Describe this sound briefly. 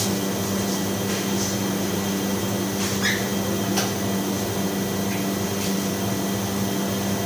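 Steady, loud hum of commercial kitchen machinery: the extraction hood's fan and the refrigeration units run without change.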